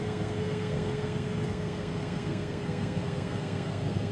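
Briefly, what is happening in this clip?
Steady cabin roar of an MD-80 airliner on descent, air rushing over the fuselage with the engines running.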